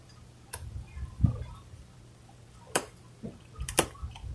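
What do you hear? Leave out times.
Sheets of a 12x12 scrapbook paper pad being turned one by one, giving faint, sharp paper clicks at irregular intervals.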